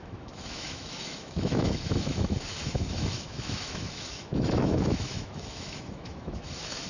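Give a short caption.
Chain hoist being worked to lift a RAM missile round: the chain runs through the hoist with ratchet clicks and clanks. The sound comes in irregular bursts separated by quieter stretches.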